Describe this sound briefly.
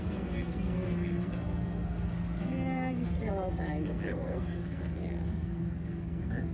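Motorboat and jet ski engines running on the lake, a steady drone whose pitch steps up and down now and then, with brief voices over it.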